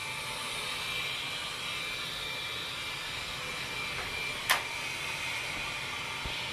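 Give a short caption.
Robot vacuum cleaner running with a steady whir.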